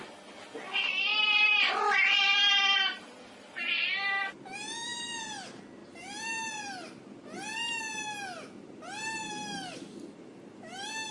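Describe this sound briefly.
A cat meowing over and over.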